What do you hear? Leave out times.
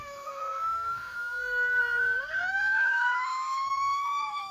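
Several fire engine sirens wailing at once, their rising and falling pitches overlapping.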